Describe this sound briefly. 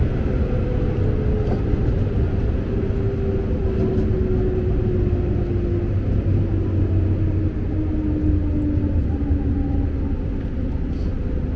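Electric commuter train running, heard from inside the carriage.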